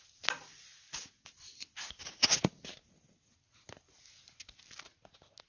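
Handling noise from a camera being moved and set down: a string of separate clicks, knocks and rustles, loudest in a quick cluster of sharp clicks just before two and a half seconds in, then fainter ticks.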